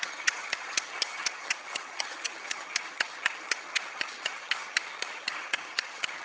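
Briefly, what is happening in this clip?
Audience applauding.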